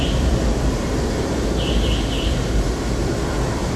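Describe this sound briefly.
Low steady rumble of an R46 subway train pulling away down the tunnel.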